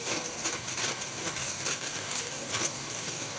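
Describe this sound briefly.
Wire whisk beating a runny egg and milk batter in a bowl.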